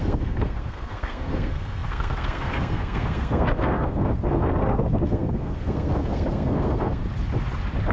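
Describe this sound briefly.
Wind buffeting the microphone of a camera on a mountain bike riding down a dirt trail, a steady low rush mixed with the tyres rolling over the dirt and the bike clattering on bumps.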